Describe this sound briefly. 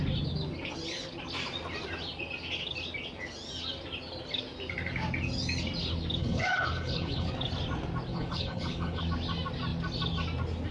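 Wood duck ducklings peeping over and over in short, high calls.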